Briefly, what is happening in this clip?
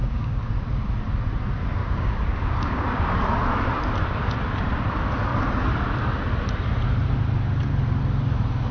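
Road traffic noise: a steady low rumble, with vehicles passing in three slow swells that rise and fade.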